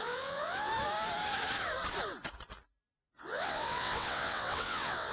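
Brushless motors and propellers of a GEPRC Mark 5 FPV quadcopter whining, several tones gliding up and down together with the throttle. The sound cuts out abruptly twice: at the very start, and for about half a second just after two and a half seconds in.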